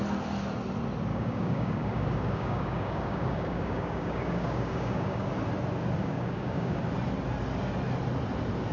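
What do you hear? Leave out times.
Steady rumble of road traffic, a continuous low drone with no sharp events.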